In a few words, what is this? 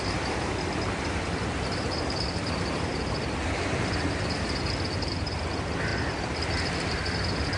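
waves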